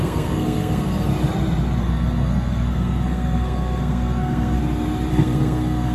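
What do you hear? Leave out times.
Kobelco SK75SR-3E 7.5-tonne excavator's diesel engine running steadily while its hydraulics move the boom and bucket, with a few sharp knocks along the way.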